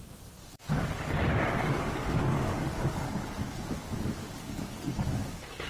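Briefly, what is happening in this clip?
Thunderstorm: steady rain with rolling thunder.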